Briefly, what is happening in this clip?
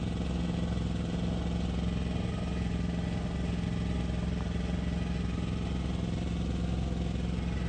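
Lawn mower engine running steadily.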